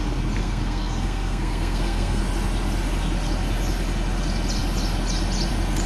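Range Rover engine idling, a steady low hum with no change in level.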